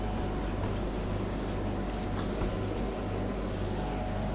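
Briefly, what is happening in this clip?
Whiteboard duster rubbing across a whiteboard in repeated back-and-forth strokes, wiping off marker writing.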